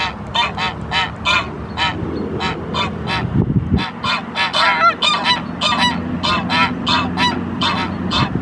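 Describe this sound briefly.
Greylag geese honking.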